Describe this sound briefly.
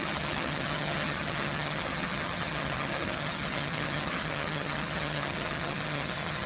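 Istobal M12 rollover car wash at work: Carlite brushes spinning against the car's sides and roof with water spray and the machine's motor hum, a steady even rush as the gantry travels along the car.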